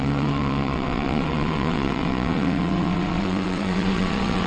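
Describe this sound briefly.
Classic Mini race car's A-series four-cylinder engine, heard from inside the cabin, revving hard through the gears.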